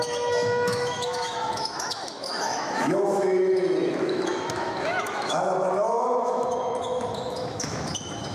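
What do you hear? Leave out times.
Basketball game sounds in a large gym: the ball bouncing on the hardwood court, with players and coaches calling and shouting throughout, echoing in the hall.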